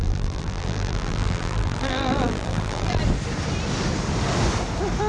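Ocean surf crashing and washing over rocks close by, with wind rumbling on the microphone.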